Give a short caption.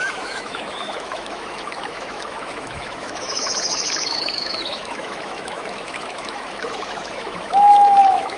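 Steady rushing noise like a running stream.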